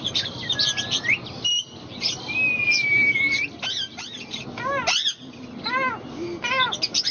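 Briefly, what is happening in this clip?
Indian ringneck parakeet calling.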